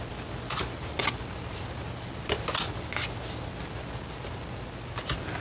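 Paper playing cards being handled and shuffled through by hand: about half a dozen faint, sharp clicks and snaps as cards are flicked and slid against each other. The loudest comes about two and a half seconds in.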